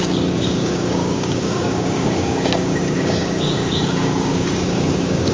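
Outdoor ambience: a steady low hum and hiss, with faint short high chirps now and then and a few light clicks.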